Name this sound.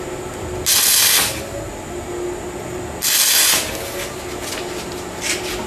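arc welder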